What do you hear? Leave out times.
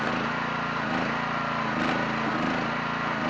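Engine of a 37-ton hydraulic log splitter running steadily as the ram pushes an ash round into the six-way wedge.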